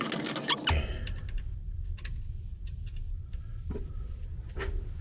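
Small metal hand tools clicking and rattling as they are handled, with a dense run of clicks in the first second and then a few separate clicks.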